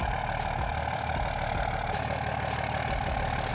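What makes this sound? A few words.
diesel engine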